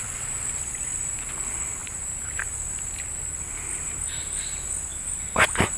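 Steady, high-pitched buzzing of night insects such as crickets, with a second insect pulsing about twice a second from around three and a half seconds in. Two sharp clicks come near the end.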